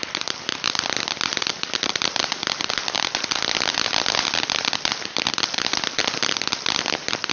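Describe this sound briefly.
Cutting Edge Fireworks' Armadillo Fountain, a consumer ground fountain, spraying sparks with dense, rapid crackling over a steady hiss.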